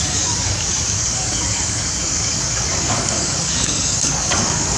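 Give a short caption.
Forest ambience with a steady high-pitched insect drone, under which a troop of long-tailed macaques makes a few soft clicks and shuffles.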